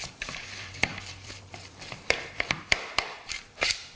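A metal spoon mashing and stirring a thick stuffing and mashed potato mixture in a glass bowl, clinking and scraping against the glass in irregular taps.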